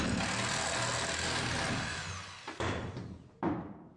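Reciprocating saw cutting through the wooden top plate of a stud wall, running steadily for about two seconds and then winding down. Two sharp knocks follow near the end.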